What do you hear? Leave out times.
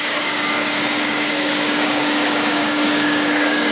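Automatic plywood double-sided edge-trimming saw line running: a loud steady whir of motors and saw blades over a constant hum.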